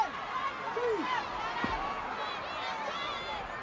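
Large stadium wrestling crowd shouting and yelling, with many voices overlapping and a few loud individual yells rising above the din.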